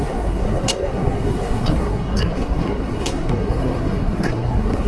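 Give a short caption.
Close-up eating sounds of king crab meat: chewing with wet mouth noises, and scattered small clicks and crackles as the meat is pulled from the shell by hand. A steady low hum sits underneath.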